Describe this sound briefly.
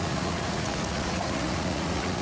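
Steady vehicle engine hum over outdoor background noise.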